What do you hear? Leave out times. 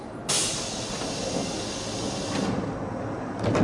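Osaka Metro 66 series train's sliding doors closing.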